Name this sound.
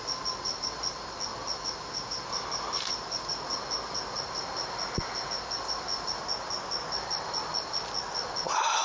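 cricket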